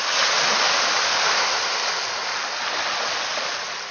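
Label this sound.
sea waves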